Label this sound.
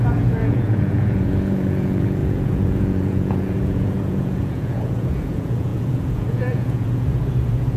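car engine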